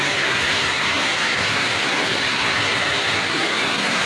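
Steady, loud hiss from a street-food stall's cooking station, with steam rising off its pots of simmering curry, and faint voices underneath.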